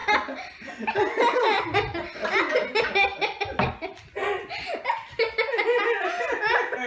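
Two young girls giggling and laughing together.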